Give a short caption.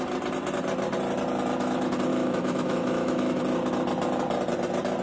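Yamaha DT125R's single-cylinder two-stroke engine running through a Big One aftermarket exhaust, mostly idling with a few small rises in revs as the throttle is opened a little.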